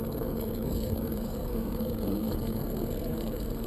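Subaru BRZ's 2-litre boxer engine running steadily while the car drives along a street, heard from a camera mounted outside the car, with a low rumble of road and wind noise.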